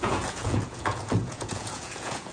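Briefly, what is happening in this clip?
Small plastic round ice-ball moulds being handled and taken out of their packet: a couple of knocks.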